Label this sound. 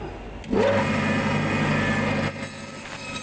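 band saw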